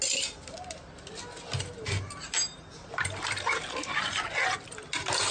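A steel ladle stirring mutton trotter soup in an aluminium pressure cooker pot: liquid sloshing, with the ladle clinking against the pot a few times.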